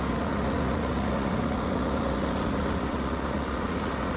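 BMW R1250 GS Adventure's boxer-twin engine running steadily at low speed, a low, even hum.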